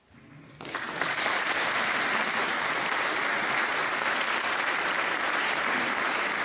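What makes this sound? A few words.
applause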